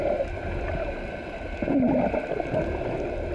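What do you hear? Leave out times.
Underwater sound through a camera's waterproof housing: a steady low hum with muffled gurgling bursts of a snorkeler breathing out bubbles through his snorkel.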